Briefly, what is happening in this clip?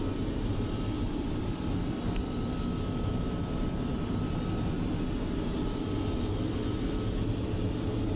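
Steady in-flight cabin noise of a Boeing 787 Dreamliner heard inside its lavatory: a constant rush of airflow and engine noise with a faint hum.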